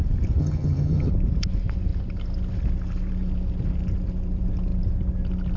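Fishing boat's engine running steadily, a low drone with a constant hum, with wind buffeting the microphone. One sharp click about one and a half seconds in.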